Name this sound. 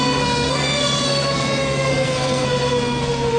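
siren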